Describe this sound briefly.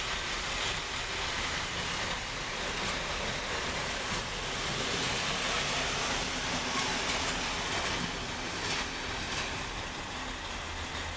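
ČD class 742 diesel-electric locomotive running steadily as it moves slowly through the station, a continuous diesel engine sound with a low hum underneath.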